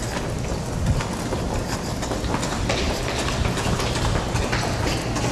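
Footsteps of hard-soled shoes clicking on a hard corridor floor at a walking pace, about two steps a second.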